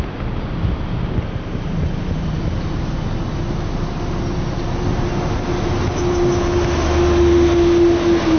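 Steady rumble of a passing train, with a humming tone that swells and then drops in pitch near the end.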